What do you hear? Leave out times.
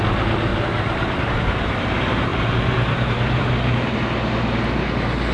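Semi truck's diesel engine hauling an oversize load on a lowboy trailer.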